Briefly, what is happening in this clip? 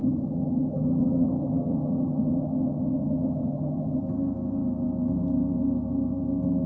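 Large gongs (Sun, Full Moon and Earth gongs) played with a soft mallet, giving a dense, sustained wash of low ringing tones that swells and eases without distinct strikes.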